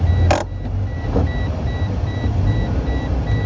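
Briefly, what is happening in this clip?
Car cabin noise while driving.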